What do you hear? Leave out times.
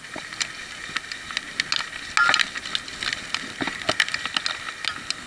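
Bicycle ridden on a wet road: irregular clicks and rattles from the bike over a low hiss.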